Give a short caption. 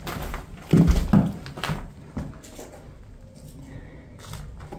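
Footsteps and shuffling on a debris-strewn old floor, a series of small knocks and crunches.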